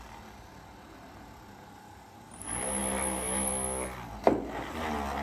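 Homemade drill with a 775 DC motor in a PVC-pipe body drilling into a wooden board: quiet at first, then the motor starts about two and a half seconds in and runs with a steady whine as the bit bores into the wood. A sharp knock comes a little over a second later, and the drill keeps running.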